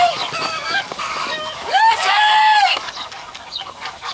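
A flock of white domestic geese honking, several calls in quick succession, the loudest and longest about one and a half seconds in, then dying away.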